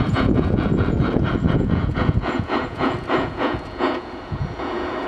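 Steam sound card of a radio-controlled G scale Aristocraft USRA Mallet locomotive chuffing, about five chuffs a second at first, slowing and stopping about four seconds in as the locomotive comes to a stand. A steady hiss follows.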